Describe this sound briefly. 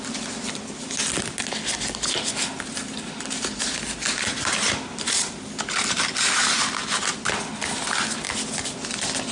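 Paper banknotes and a paper cash envelope rustling and crinkling as they are handled and counted, in irregular soft crackles.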